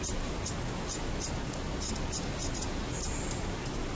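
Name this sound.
scissors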